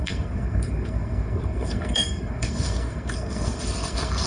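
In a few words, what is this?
fork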